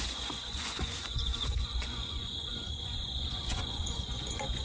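Crickets chirping steadily in a high, even chorus, with a soft low thump a little under two seconds in.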